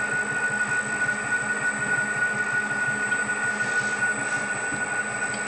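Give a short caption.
Beeswax foundation embossing roller mill running steadily as it cold-rolls wax into comb foundation sheets. The sound is an even, unbroken machine noise, with a steady high whine over a low hum.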